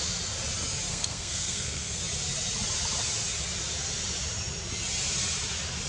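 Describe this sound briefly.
Steady outdoor background noise: a high hiss that swells and eases a couple of times, over a constant low rumble.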